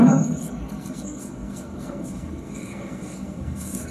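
Marker pen writing on a whiteboard: faint scratching strokes of the felt tip across the board, with a few short high squeaks.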